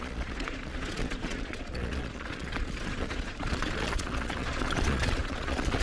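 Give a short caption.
Mountain bike ridden down a rough trail: a steady rush of tyre noise over dirt and stones, with constant small clicks and rattles from the bike.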